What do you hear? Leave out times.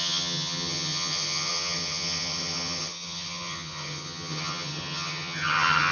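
Harbor Freight 4-inch Mighty Mite mini table saw running, its blade cutting through a small piece of MDF fed by hand.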